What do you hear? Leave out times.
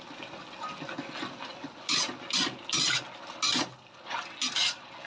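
Metal spatula stirring and scraping in a stainless steel wok.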